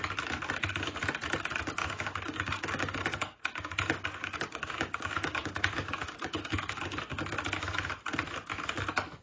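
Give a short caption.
TM680 65% mechanical keyboard with stock ART Box Red linear switches and PBT keycaps, typed on directly on a bare wooden desk with no desk mat.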